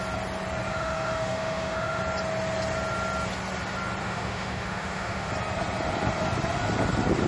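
Backup alarm of a dump truck reversing toward the paving crew's transfer hopper, beeping about once a second over the steady low drone of heavy diesel paving machinery; the noise swells near the end.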